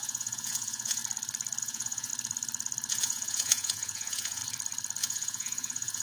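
Wilesco D2 miniature steam engine running, its oscillating brass cylinder chuffing in a rapid, even beat of about ten strokes a second. One sharper click comes about three and a half seconds in.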